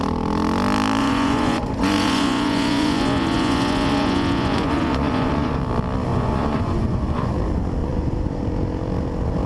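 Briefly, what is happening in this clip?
Motocross dirt bike engine heard from the rider's helmet, running steadily at low speed.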